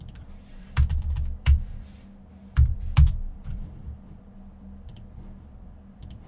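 Computer keyboard typing and mouse clicks: a quick run of key presses about half a second in and another cluster around two and a half seconds in, with fainter clicks scattered through, over a faint low hum.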